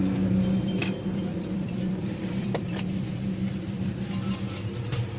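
A steady engine hum, with two sharp clinks about one and three seconds in.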